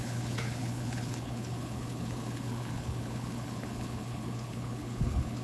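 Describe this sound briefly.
Diced onion and crushed garlic sizzling steadily in hot coconut oil in a stainless frying pan as they sauté toward light brown, stirred with a wooden spatula that scrapes and ticks against the pan now and then.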